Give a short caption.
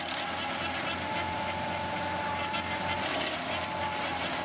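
PTO-driven stump grinder with a Revolution cutting wheel running and grinding into a tree stump: a steady mechanical drone over a grinding hiss.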